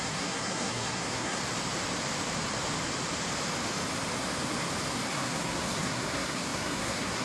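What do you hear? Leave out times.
Loud, steady rushing of whitewater rapids on a river in flood, running high after rain and snowmelt.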